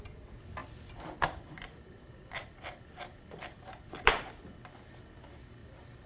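Dry-erase marker writing on a whiteboard: a run of short scratchy strokes and taps, with two sharper knocks, the louder about four seconds in.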